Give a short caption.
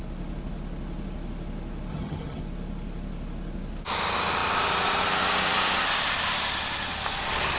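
Heavy diesel engine noise across a few hard cuts. First comes a steady low hum from inside a pickup's cab.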